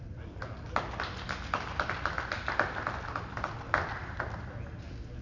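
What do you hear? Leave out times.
Horse's hoofbeats on soft arena dirt during a reining run, with faint voices in the background.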